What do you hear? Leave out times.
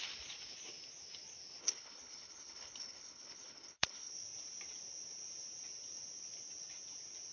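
Insect chorus.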